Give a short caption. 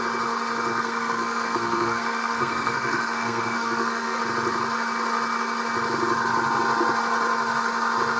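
Electric oil-extractor pump running with a steady hum, sucking the used engine oil out through a thin tube from the top of the engine.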